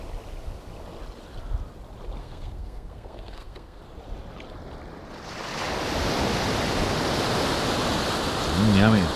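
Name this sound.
ocean waves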